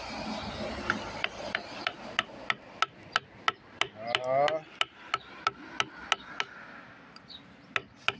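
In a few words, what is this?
chisel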